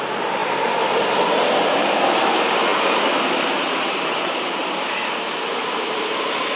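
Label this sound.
vehicle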